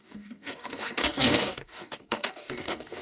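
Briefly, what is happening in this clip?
Dishes being washed by hand in a kitchen sink: water splashing and dripping, with irregular knocks and clinks of utensils and dishes.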